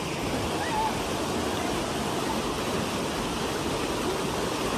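Whitewater of a mountain stream rushing over boulders: a steady, even roar of water.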